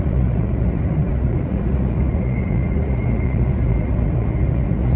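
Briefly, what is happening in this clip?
Cabin noise of an E3-series Shinkansen train running between stations: a steady low rumble, with a few faint clicks.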